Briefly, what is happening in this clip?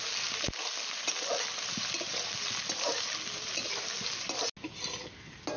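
Chopped onions sizzling in hot oil in a metal wok, stirred and scraped with a steel spatula.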